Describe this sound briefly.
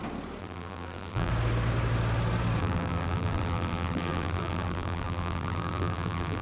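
Diesel engine of a backhoe loader running steadily as it works.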